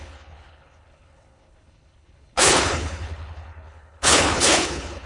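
Three gunshots echoing through an indoor shooting range's concrete lanes: one about two and a half seconds in, then two in quick succession near the end. The echo of an earlier shot is dying away at the start.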